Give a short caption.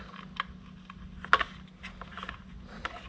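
Irregular light clicks and taps of hands fitting a Screamin' Eagle air cleaner cover onto its backplate and threading its bolts by hand.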